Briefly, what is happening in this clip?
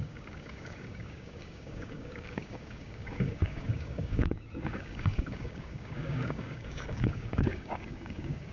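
A kayak being paddled: water washing and splashing along the hull, with irregular sharp knocks and slaps picked up through the deck.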